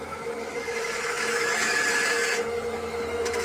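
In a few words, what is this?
chop saw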